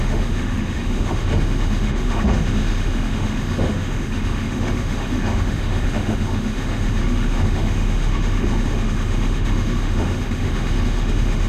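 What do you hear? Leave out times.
Outboard motor running steadily at slow trolling speed.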